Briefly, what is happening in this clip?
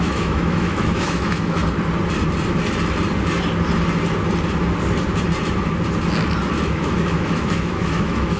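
Steady rumbling drone with a constant low hum, machine-like and as loud as the speech around it, with a few faint rustles over it.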